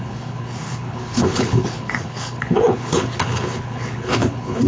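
A baby's hands patting and scratching at a cardboard diaper box, a handful of irregular light taps and scrapes, with a couple of short baby grunts in between.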